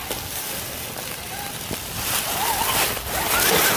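Dry leaf litter crunching and rustling in a few short bursts, the loudest near the end.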